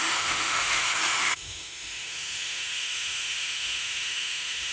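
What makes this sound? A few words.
sizzling meat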